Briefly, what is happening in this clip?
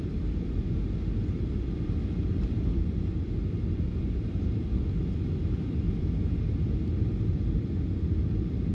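Boeing 737-800 cabin noise during descent: a steady low rumble of the CFM56-7B engines and airflow, heard inside the cabin.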